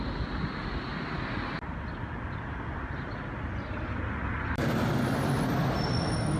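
Steady outdoor traffic rumble of a city street, changing abruptly about one and a half seconds in and growing louder about four and a half seconds in, with faint high-pitched tones over it.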